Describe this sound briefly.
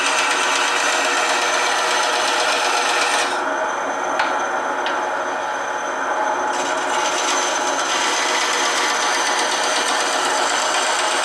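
Bandsaw with a metal-cutting blade running and cutting wooden knife-handle scales.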